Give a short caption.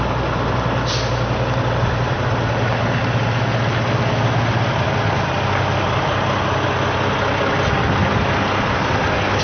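2004 Peterbilt 378 semi tractor with a Caterpillar C15 diesel, the engine running steadily as it drives slowly.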